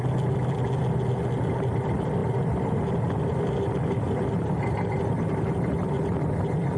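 Steady road and wind noise from riding a Huck Cycles electric moped, with a low steady hum underneath.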